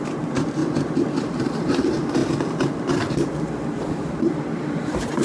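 Folding knife scraping and cutting at a cardboard shipping box, with scattered light knocks and scrapes of the blade and box on the desk.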